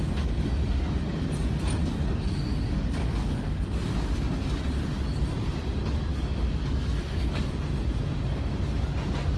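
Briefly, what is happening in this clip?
Freight train of boxcars and tank cars rolling past, a steady low rumble of steel wheels on the rails with occasional sharp clicks from the wheels and rail joints.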